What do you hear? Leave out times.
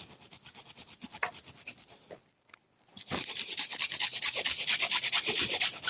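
Fresh ginger root grated on a small handheld grater: rapid rasping strokes.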